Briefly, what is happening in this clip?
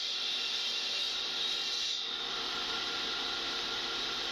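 Water-cooled circular saw of a stone cutting machine running and cutting stone tiles: a steady, loud grinding whine with the hiss of the cooling water spray.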